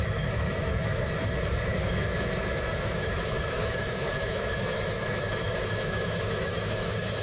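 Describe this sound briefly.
Jet airliner engines running steadily at an even level, a dense rush with a constant high whine over it.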